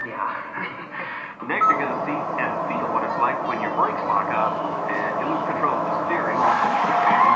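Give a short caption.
Indistinct background voices and radio chatter mixed with test-vehicle driving sounds.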